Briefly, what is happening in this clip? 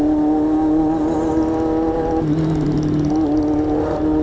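Kawasaki inline-four motorcycle engine running under way.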